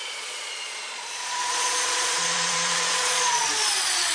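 A handheld biscuit joiner's electric motor starts, runs steadily for about two seconds, then is switched off and winds down with a falling whine. At the start, a fainter falling whine fades out.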